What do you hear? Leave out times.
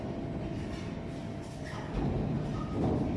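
Stamping press running a multi-station progressive deep-drawing die.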